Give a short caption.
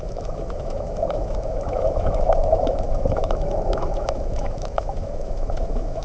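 Muffled underwater sound through a GoPro's waterproof housing: a steady churning wash of water, with faint scattered clicks.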